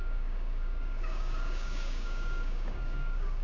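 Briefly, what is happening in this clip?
Semi-truck's diesel engine running while backing up, with a reversing alarm beeping steadily.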